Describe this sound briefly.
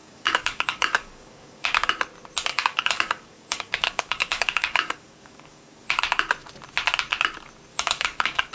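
Typing on a custom-built Keychron Q1 aluminium mechanical keyboard with lubed Akko Purple Lavender switches over a PE foam layer: rapid keystrokes in word-length bursts with brief pauses between.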